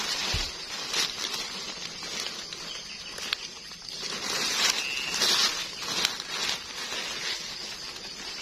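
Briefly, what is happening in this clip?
Leaf litter and undergrowth rustling and crackling in uneven bursts as gloved hands dig through it and pull up termite mushrooms, with a couple of low bumps against the microphone.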